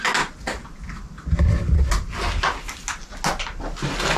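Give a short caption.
Footsteps and handling noise in a debris-strewn room: scattered crackles, rustles and light knocks.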